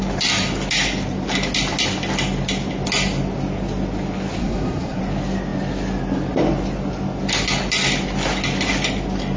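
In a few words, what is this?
dishes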